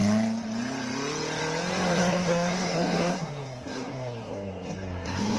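Off-road buggy engine revving hard and unevenly, its pitch repeatedly rising and falling as it struggles for grip on a steep, muddy climb it cannot get up.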